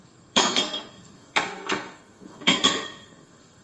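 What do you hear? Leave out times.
A metal spoon clattering and scraping against a steel cooking pot while the dal is stirred.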